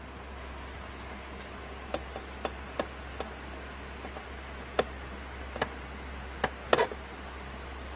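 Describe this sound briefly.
Scattered small clicks and taps at uneven intervals over a steady low hum.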